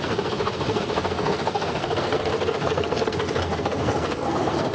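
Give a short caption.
A 15-inch gauge steam train runs close past, its wheels clicking over the rail joints.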